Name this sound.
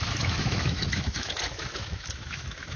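stream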